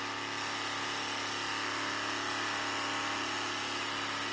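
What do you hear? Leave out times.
A 500-ton hydraulic press's pump running with a steady hum while the ram bears down on a sledgehammer's steel head and wooden handle.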